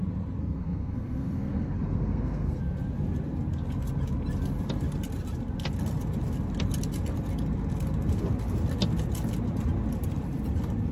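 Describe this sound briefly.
Heavy truck running, heard inside the cab: a steady low engine and road rumble with frequent light clicks and rattles from the cab's fittings.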